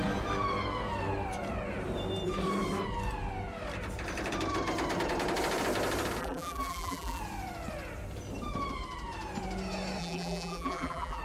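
Alarm siren sounding a falling tone over and over, about once a second.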